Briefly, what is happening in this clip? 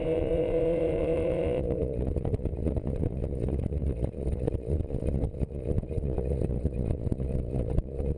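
Small sports car's engine driven hard, heard from inside the cabin.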